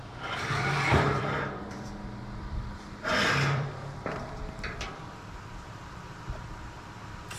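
TIG welding arc on a stainless steel barrel, struck in two short bursts of about a second and half a second as the seams are tacked: a hissing buzz that starts and stops with each tack.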